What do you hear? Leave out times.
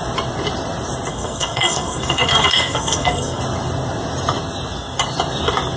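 An electric power-tool motor runs in two short bursts.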